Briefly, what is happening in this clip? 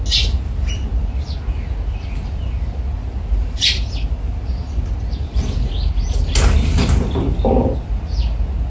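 Small birds chirping faintly: scattered short, high chirps.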